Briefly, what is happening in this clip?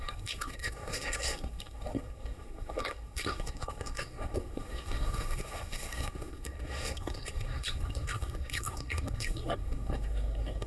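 Close-miked chewing and biting of beef tendon meatballs and noodles: a dense run of short wet clicking mouth sounds.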